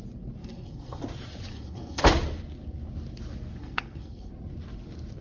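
A door closing with one loud knock a little over two seconds in, and a couple of fainter clicks before and after it.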